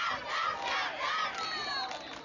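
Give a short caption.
Spectators at a youth football game cheering and yelling, with many high-pitched shouting voices.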